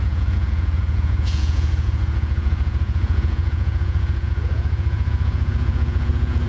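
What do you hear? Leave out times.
A CSX GE AC4400CW diesel-electric locomotive's engine idling with a loud, steady low rumble.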